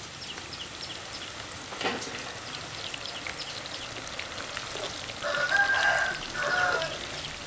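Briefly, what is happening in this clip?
Banana slices deep-frying in hot oil in a wok, a dense sizzling crackle that a metal slotted spoon stirs through.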